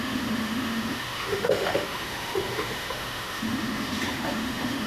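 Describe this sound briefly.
Cold tap water running into a sink, with irregular splashes as a face is rinsed off after shaving.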